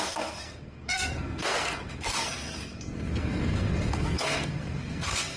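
Metal hand tools clanking and knocking against an opened truck gearbox at its output shaft: several separate sharp knocks spread out, with a short rattle about a second in.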